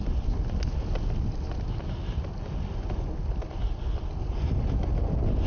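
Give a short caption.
Wind buffeting the microphone of a camera on a moving bicycle, with the rumble of the tyres rolling on an asphalt lane.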